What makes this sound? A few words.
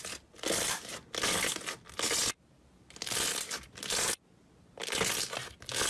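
slime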